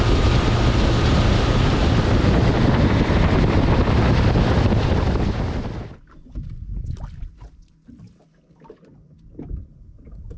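Rush of wind and spray from a fishing boat planing at speed, with wind buffeting the microphone. About five and a half seconds in it cuts off suddenly to a much quieter scene of faint water lapping and a few light knocks.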